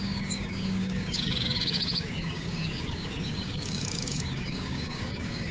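House sparrows chirping, with two short, buzzy chattering bursts about a second in and three and a half seconds in, over a faint low steady hum.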